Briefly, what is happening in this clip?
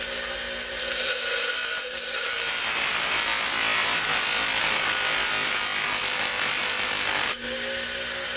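Motor-driven grinding wheel running with a steady hum while a small steel tari blade is pressed against it to shape it.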